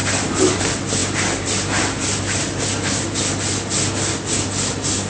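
Hands rubbing the sole and heel of a bare foot in a massage: a faint, soft swishing in quick, even strokes, about three a second.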